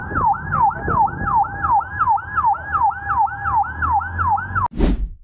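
Emergency vehicle siren in a fast yelp, about three rising-and-falling sweeps a second, over a low road rumble. It cuts off about four and a half seconds in with a short whoosh.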